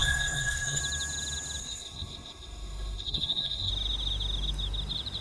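Cricket-like chirping in fast repeated trills over a steady low drone, an eerie ambient bed. A few long held chime-like tones fade out about one and a half seconds in.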